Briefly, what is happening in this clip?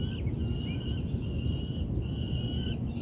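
An eagle calling in a long run of short, repeated high-pitched notes.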